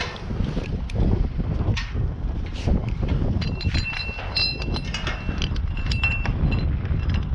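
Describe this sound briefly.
Clicks and knocks of a person climbing a steel windmill tower, gloved hands and boots striking the galvanised rungs and braces, over a low rumble of wind buffeting the microphone.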